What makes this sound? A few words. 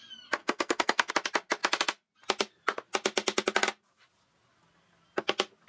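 hammer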